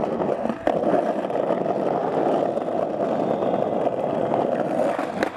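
Skateboard wheels rolling over concrete and cracked asphalt, a steady rumble with a sharp clack about half a second in and another near the end as the wheels hit seams or cracks.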